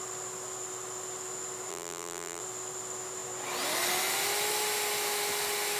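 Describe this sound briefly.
Plunge router running with a vacuum hose on its dust port, a steady high whine, while it routs out a shallow inlay recess in poplar.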